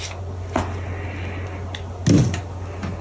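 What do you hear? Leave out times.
A few light taps and knocks of a metal oven-door cover being handled, lifted off the door and set down on a bench.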